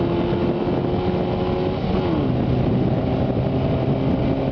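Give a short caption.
Formula Vee race car's air-cooled Volkswagen flat-four engine heard onboard at race pace.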